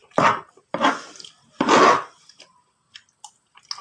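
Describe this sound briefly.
Close-miked chewing and crunching of food in the mouth, coming in short scattered bursts.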